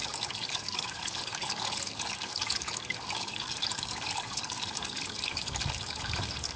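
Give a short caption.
A thin stream of water trickling from a small pipe into a basin already full of water, a steady light splashing with fine drips.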